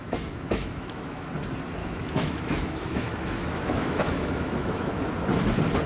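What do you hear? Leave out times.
British Rail Class 317 electric multiple unit heard from inside the carriage: a running rumble with rapid clicks of the wheels over rail joints, growing steadily louder as the train gathers speed.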